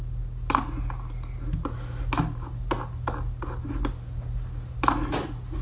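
Scattered clicks from a computer mouse's buttons and scroll wheel, with a keyboard key, over a steady low electrical hum.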